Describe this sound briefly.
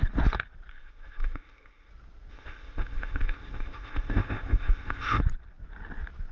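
Rumbling wind and handling noise on a chest-mounted action camera's microphone.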